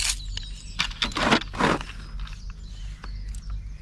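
Hemp seed being scooped into a bait dropper: three short rustling, rattling strokes in the first two seconds.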